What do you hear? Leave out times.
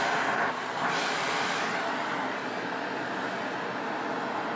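Shark vacuum cleaner running steadily through its hose nozzle.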